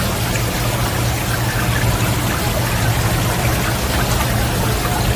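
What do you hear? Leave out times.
Aquarium water bubbling and trickling steadily from the tank's circulation, with a low steady hum underneath.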